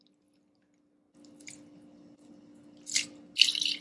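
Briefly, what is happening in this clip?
Cold water poured from a jug into a glass bowl of raw beef ribs.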